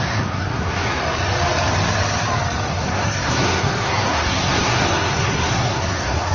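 Demolition derby cars' engines running and revving together as a steady low rumble, with crowd voices underneath.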